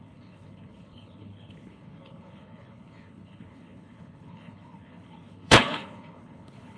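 A small scratch-lit matchbox-type firecracker goes off about five and a half seconds in with a single loud, sharp bang and a brief ringing tail.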